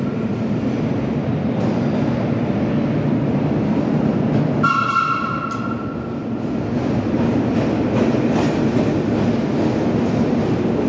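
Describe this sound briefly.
Vintage R1/R9 subway cars rumbling along the track in a steady low roar.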